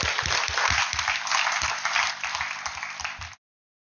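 Audience applauding: dense, many-handed clapping that thins a little, then stops abruptly about three and a half seconds in.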